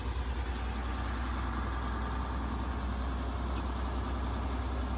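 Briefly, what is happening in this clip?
65-ton Vulcan diesel switcher locomotive's engine running steadily with a deep, even rumble, heard up close from the locomotive's front platform as it moves along the track.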